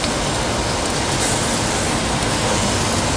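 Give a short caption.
Chicken wings sizzling on the grate of a Weber Smoky Mountain charcoal smoker, a steady hiss.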